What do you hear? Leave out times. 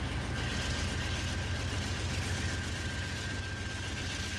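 Union Pacific diesel freight locomotives, led by a GE AC4400CW, running toward the listener with their engines working.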